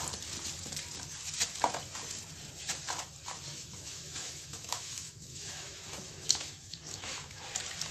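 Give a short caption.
Bare hands crushing and crumbling a damp sand-and-cement block in a metal tray: continuous gritty crunching and crackling.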